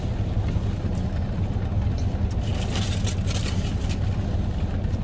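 Steady low hum of a car running, heard from inside its cabin. About two and a half seconds in come soft rustles and clicks as food and its packaging are handled.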